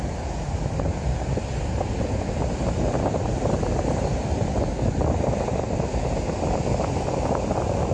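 Distant rumble of an Atlas V rocket in flight, heard from miles away, low and steady with scattered crackles, mixed with wind buffeting the microphone.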